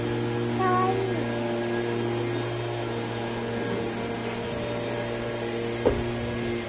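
A steady low electrical-sounding hum with a few steady higher tones over it. A brief high, gliding voice-like sound comes about a second in, and a single sharp knock about six seconds in.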